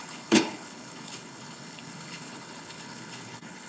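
Onion-tomato masala in oil sizzling faintly and steadily in a steel kadai, with one brief louder sound about half a second in as the mashed roasted eggplant goes into the pan.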